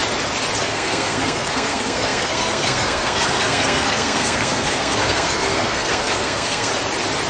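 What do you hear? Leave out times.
Torrential rain falling steadily: a dense, even hiss of downpour with no single drops or thunder standing out.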